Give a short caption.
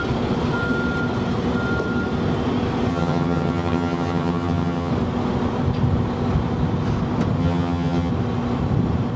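Flatbed truck's engine running steadily.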